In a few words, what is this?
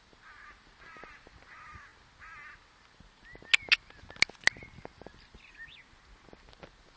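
crow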